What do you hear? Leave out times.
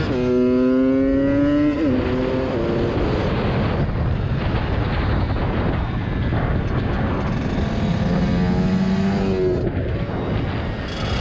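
Pit bike engine revving hard as it accelerates, its pitch climbing and dropping back at each gear change, in several runs with the throttle eased off between them.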